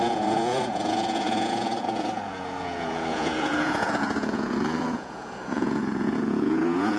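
Two-stroke motocross bike revving hard as it accelerates along a dirt track. The engine pitch climbs in repeated sweeps through the gears. Just past the middle the throttle comes off briefly, then the engine picks up and rises again.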